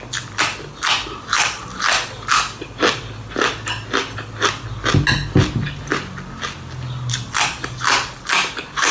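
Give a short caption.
Close-up crunching and chewing of crisp raw vegetables.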